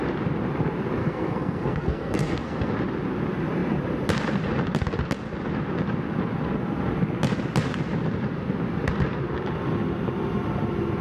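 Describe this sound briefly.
Aerial fireworks display.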